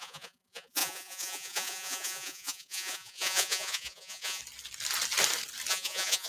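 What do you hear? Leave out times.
Clear plastic poly bag crinkling as a pair of folded leggings inside it is handled.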